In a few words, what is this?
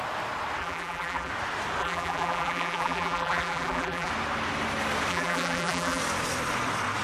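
jet airliner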